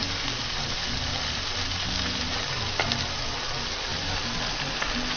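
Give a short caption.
Sliced onions and bell peppers sizzling steadily in oil on a disco, a plough-disc pan over a wood fire, while tomato slices are laid on top.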